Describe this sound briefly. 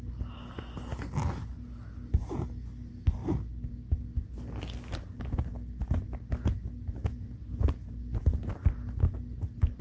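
Close-miked mouth sounds.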